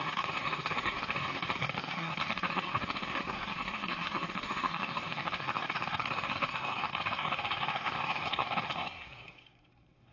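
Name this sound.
outboard motor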